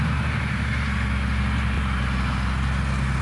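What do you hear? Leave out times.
Fendt 936 Vario tractor's six-cylinder diesel running steadily as it pulls a slurry tanker with a trailing-hose boom while spreading, with a hiss over the engine hum.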